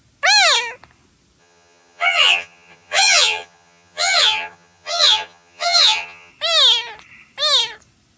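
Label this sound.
kitten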